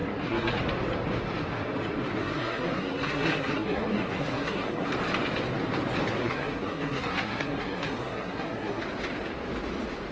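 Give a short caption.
A train running on station tracks: a steady rumble with the wheels clicking irregularly over rail joints and points.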